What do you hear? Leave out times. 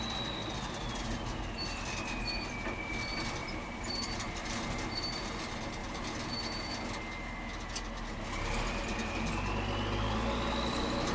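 A 1967 M35A2 deuce-and-a-half's multifuel turbocharged inline-six engine and drivetrain, heard from inside the cab while driving. A high whine falls as the truck slows.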